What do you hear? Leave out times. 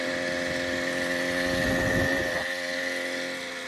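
Small motorized-bicycle engine running under way.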